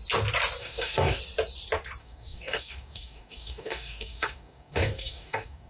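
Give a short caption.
Hands reassembling a motorcycle brake master cylinder on a metal workbench: irregular clicks and knocks of small parts being handled and fitted.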